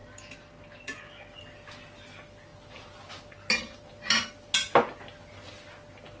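A few light clinks and knocks of plates and cutlery, the loudest four close together about three and a half to four and a half seconds in, over a faint steady hum.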